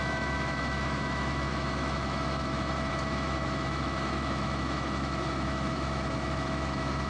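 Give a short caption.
The Caterpillar 3126 inline-six diesel of a Freightliner FL80 truck idling steadily.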